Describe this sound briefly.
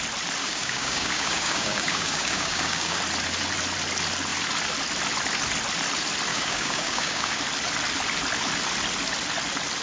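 Sailor's Creek falling through the blowhole, a channel blasted through a granite cliff.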